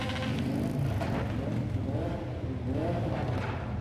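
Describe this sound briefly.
Car engines revving hard, their pitch climbing and falling again and again over street traffic noise.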